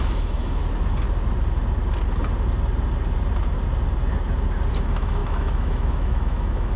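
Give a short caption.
Diesel semi-truck running steadily with a low, even drone.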